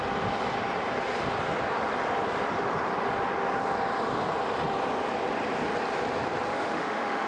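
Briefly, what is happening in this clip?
Convoy of wheeled armored military vehicles driving past: steady engine and tyre noise with a steady high whine running through it.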